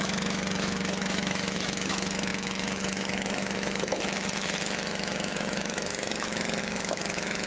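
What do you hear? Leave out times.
An engine running steadily at idle, a constant loud hum with a few faint knocks.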